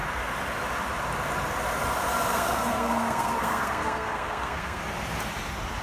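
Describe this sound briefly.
Highway traffic: cars and trucks drive past with engine and tyre noise.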